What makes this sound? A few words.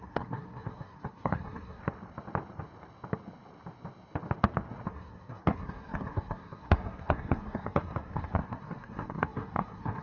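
fireworks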